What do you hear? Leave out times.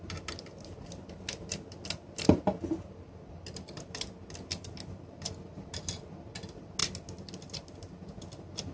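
Irregular clicks and taps of a screwdriver and the metal chassis and circuit board of a Trendnet TEG-S80g network switch being handled during reassembly, with a few sharper clicks standing out.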